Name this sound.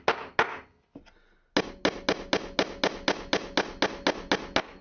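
hammer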